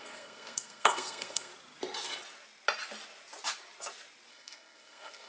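Dry wheat and rye flour being stirred together with a metal spoon in a stainless steel bowl: soft scraping with a few light clinks of the spoon against the bowl, the sharpest about a second in and about three seconds in.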